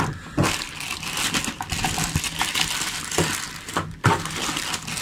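Clear plastic bag crinkling as it is handled, with irregular crackles throughout and one sharp click near the start.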